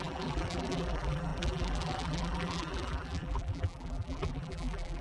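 Steady rushing street noise with a low rumble and wind on the microphone; a little past halfway the hiss drops away and the sound turns duller inside a bus cab, the low rumble going on with a few light knocks.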